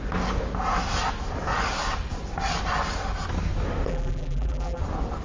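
Chalk scratching faintly on a chalkboard as a word is written, with a few light taps.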